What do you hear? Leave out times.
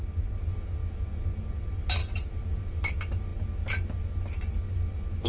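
A deep, steady rumble throughout.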